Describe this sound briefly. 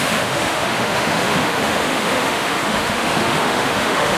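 Small ocean waves breaking on a sandy beach and washing up the shore, a continuous rush of surf that swells and eases a little without stopping.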